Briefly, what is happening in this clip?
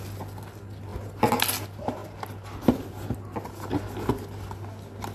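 Clear plastic wrapping crinkling and a cardboard retail box being handled and turned over.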